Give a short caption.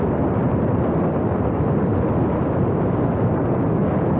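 Steady wind rushing and buffeting over the microphone of a camera carried aloft by a radio-controlled plane in flight. No clear motor or propeller tone stands out.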